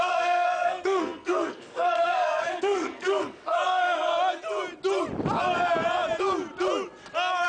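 A group of voices chanting in unison. A short call is followed by a long held shout, and the pattern repeats four times at an even pace.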